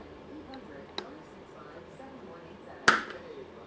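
Small hand tools and plastic chainsaw parts handled on a workbench while fuel line is pulled through an oil tank: a light click about a second in, then a sharp, hard knock with a brief ring about three seconds in. Faint voices murmur underneath.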